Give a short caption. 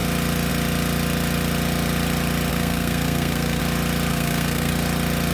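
Yamaha PowerStroke 3100 PSI gas pressure washer engine and pump running steadily, with the hiss of its spray.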